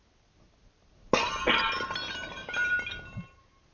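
Ceramic crock pot insert smashed in a single hit: a sudden crash about one and a half seconds in, followed by pieces clinking and scattering for about two seconds.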